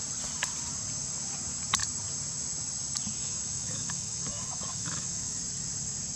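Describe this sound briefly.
Steady high-pitched drone of insects in the background, with a few short clicks and rustles over it.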